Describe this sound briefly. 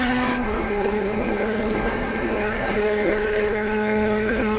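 BMW E30 race car's engine, heard from inside the cockpit, pulling hard under racing load.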